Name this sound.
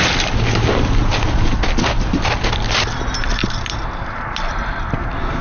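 snow crunching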